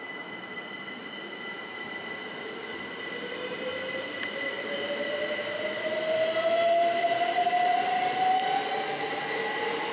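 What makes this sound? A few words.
electric train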